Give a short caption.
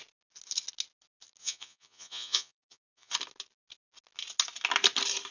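Foil wrapper of a Kinder Surprise egg crinkling and tearing in short irregular bursts, with a few sharp clicks.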